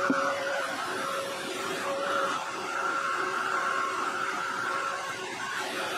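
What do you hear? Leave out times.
Small hand-held hair dryer running steadily, with a faint hum, as paint is dried on a journal page.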